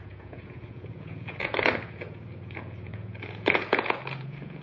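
Plastic parcel wrapping crinkling and crackling as it is pulled and picked at by hand, with two louder rips, one just under two seconds in and one near four seconds.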